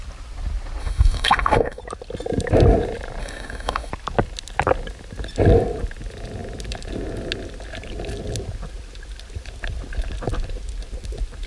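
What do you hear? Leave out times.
Underwater sound picked up by a diver's camera: a constant low rush of water with scattered sharp knocks and clicks.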